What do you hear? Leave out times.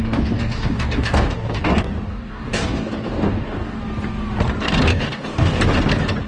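Dennis Elite 6 refuse truck running close by.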